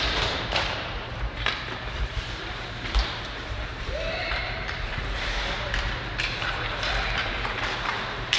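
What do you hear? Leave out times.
Ice hockey play in a rink: a series of sharp knocks and clacks from sticks, puck and boards, over a steady background of spectator chatter and skating noise.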